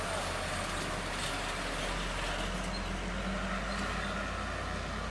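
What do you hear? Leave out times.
Heavy diesel truck engine pulling up a steep hairpin bend under load, a steady low rumble, with other road traffic passing.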